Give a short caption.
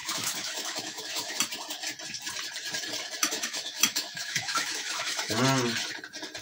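A metal spoon stirring salt into a liquid in a ceramic bowl: a faint, continuous scraping of the spoon against the bowl's bottom.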